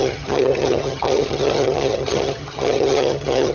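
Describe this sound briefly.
Red plastic party cups being slid and shuffled across a plastic tabletop: a rough, continuous rubbing scrape with many small clicks and knocks as the cups bump and drag.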